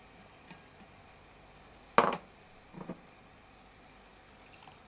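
A sharp clack about two seconds in, then two lighter knocks, from a bowl being knocked against the rim of an enamel pot as washed rice is tipped in, over the faint steady hiss of the broth simmering.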